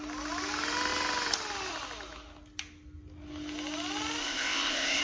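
Corded rotary hammer drill running free with no load, its motor whine rising and falling as the variable-speed trigger is squeezed and eased, then dying away. A click just before the middle, then the motor winds up again and holds at a steady high speed.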